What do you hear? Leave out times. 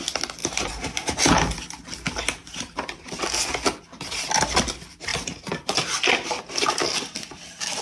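Crinkling and tearing of a trading-card pack's wrapper being opened by hand, irregular rustling with sharp crackles scattered throughout.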